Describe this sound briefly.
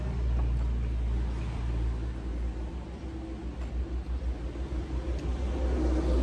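A motor vehicle engine running nearby.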